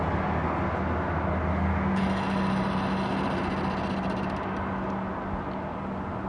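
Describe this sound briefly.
Distant road traffic.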